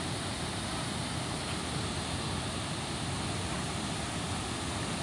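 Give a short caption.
Steady, loud rush of Chitrakote Falls, a very wide waterfall carrying heavy muddy flood water over a long rock ledge into a spray-filled plunge pool.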